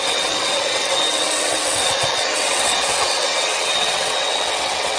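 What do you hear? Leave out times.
Electric hand mixer running steadily, its wire beaters whirring through cake batter in a glass bowl.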